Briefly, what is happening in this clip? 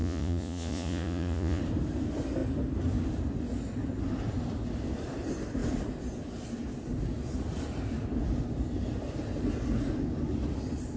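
Union Pacific double-stack container freight train rolling past close by at speed: a steady heavy rumble of steel wheels on rail, with brief high-pitched metallic squeals coming and going.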